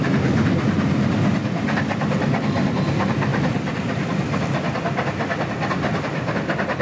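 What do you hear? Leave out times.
Steam-hauled train running past close by.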